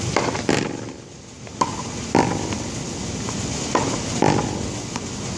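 Tennis ball hit back and forth against a practice wall with a racket: six sharp pops in three pairs, each pair a racket strike and the ball hitting the wall, over a steady background hiss.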